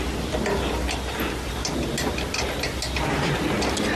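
About a dozen light, irregular metallic clicks and taps as a small steel pinion gear is worked by hand onto its shaft and meshed against a larger spur gear on a straw chopper's drive.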